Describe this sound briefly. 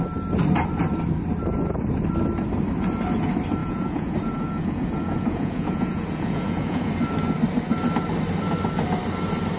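Komatsu D155A bulldozer running under load, its diesel engine working and steel tracks clanking as it pushes and levels dirt.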